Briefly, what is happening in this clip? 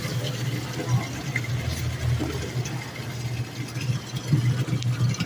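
Water from a coin-operated water vending machine's nozzle pouring in a steady stream into a plastic gallon jug, over a steady low hum.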